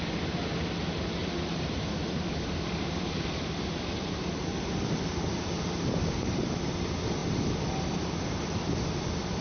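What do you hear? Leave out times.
A ferry's engine running steadily, a constant low hum under the rush of the churning wake and wind buffeting the microphone.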